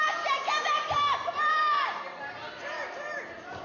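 Spectators shouting encouragement in a gym, high-pitched voices calling out over each other, loudest in the first two seconds and then dropping off. A dull thump about a second in.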